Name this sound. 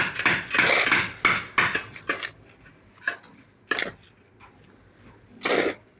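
hand tools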